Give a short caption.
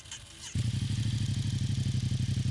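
Ducati XDiavel S V-twin motorcycle engine.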